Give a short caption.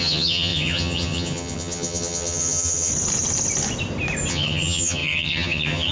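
Birds chirping and singing in the background in repeated short phrases, with scattered soft clicks and crunches of gloved hands kneading stiff dough in a glass bowl.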